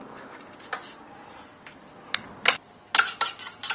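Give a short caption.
Scattered, irregular clicks and light taps of hardware and a tool being handled as a front fender is fitted to an e-bike.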